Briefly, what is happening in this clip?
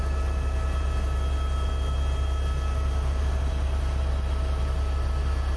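Helicopter cabin noise in flight.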